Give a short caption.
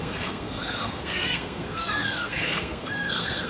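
Several birds calling back and forth.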